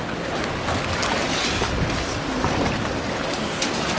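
Steady outdoor wash of wind and lapping water at a harbour quay, with a few faint clicks.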